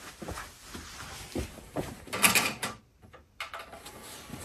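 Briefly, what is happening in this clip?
A DVD being handled and loaded into a Blu-ray player's disc tray, heard as a series of knocks, clicks and rustles.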